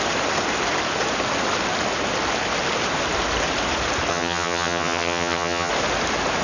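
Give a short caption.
A shallow, rocky river running fast over boulders.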